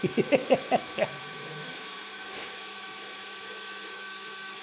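Cordless drill running steadily with a cleaning attachment spinning inside the end of an exhaust pipe, polishing the pipe's inside. A quick run of short, louder sounds comes in the first second and a half.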